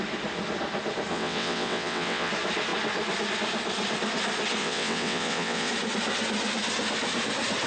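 Two steam locomotives double-heading a passenger train, their exhausts chuffing hard under heavy steam, the sound growing steadily louder as they approach.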